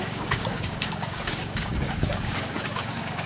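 A small boat's engine running steadily, with water splashing against the hull.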